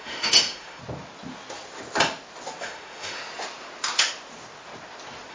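A short metallic clink of a frying pan settling on the stovetop about half a second in, then a few scattered light knocks and clicks as containers are handled on a wooden counter.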